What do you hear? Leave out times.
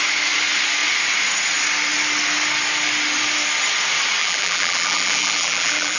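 Stone CNC router's spindle running with a steady whine while its water-cooled cutter engraves a stone slab, over a continuous hiss of cutting.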